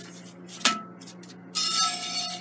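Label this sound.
cat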